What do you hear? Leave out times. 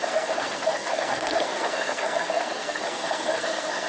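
Underwater ambience picked up by a submerged camera: a steady, muffled hiss with a few faint clicks scattered through it.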